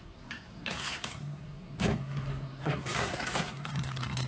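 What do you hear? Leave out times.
Plastic packaging crinkling and rustling as toys are handled and lifted out of a cardboard box, in irregular bursts, over a steady low hum.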